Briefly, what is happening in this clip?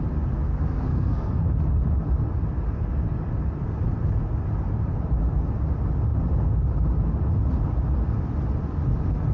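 Car driving steadily along a road: continuous engine and tyre noise, heaviest in the low end, with a faint steady hum and no sudden changes.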